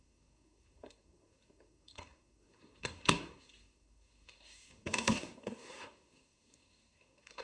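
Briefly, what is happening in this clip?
Scattered knocks and thumps of kitchen handling.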